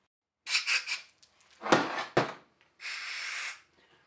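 Short hisses, then a steady hiss of just under a second near the end, as the freshly drilled hole in a TH400 transmission pump is blown out with carb cleaner spray and compressed air. Around two seconds in the cast pump body scrapes on the steel bench as it is handled.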